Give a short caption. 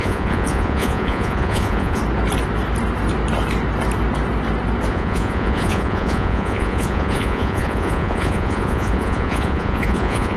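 A small dog eating crumbs off a ceramic plate: quick chewing and licking, with many small clicks throughout.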